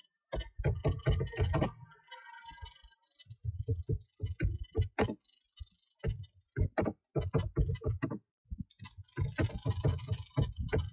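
Typing on a computer keyboard: irregular runs of quick key clicks, broken by short pauses.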